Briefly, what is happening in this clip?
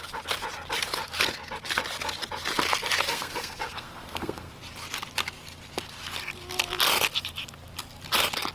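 Dry birch bark being torn and crinkled by hand and tucked into a pile of twigs.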